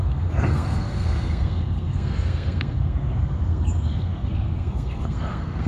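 A person breathing close to the microphone, a few soft breaths over a low steady rumble, with one faint click about two and a half seconds in.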